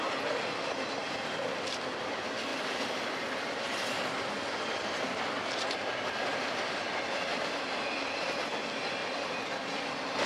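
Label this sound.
freight train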